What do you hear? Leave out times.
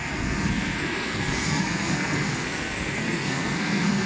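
REKS express electric train running past along the platform as it slows, its wheels rumbling on the rails.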